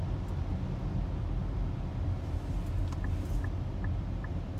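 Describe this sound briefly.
Steady engine and tyre rumble heard from inside a car on a wet road.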